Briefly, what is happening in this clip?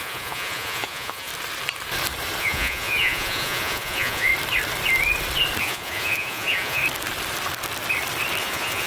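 Spicy seafood hot pot boiling in a foil-lined pan over a portable gas burner: a steady bubbling hiss with clusters of short high-pitched pops.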